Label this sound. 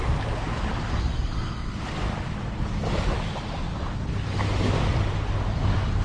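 waves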